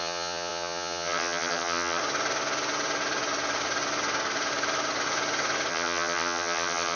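Scroll saw running at a very slow speed, its reciprocating blade resawing a thin sliver off the edge of a 2-inch board. About a second in, the cutting gets a little louder and brighter.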